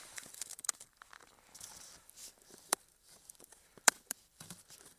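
Close handling noise from ice-fishing gear: rustling with several sharp clicks and taps, the loudest click a little before the end.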